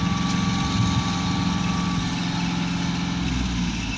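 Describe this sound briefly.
Diesel tractor engines running steadily as two tractors in tandem pull a trolley loaded with sugarcane, at a distance.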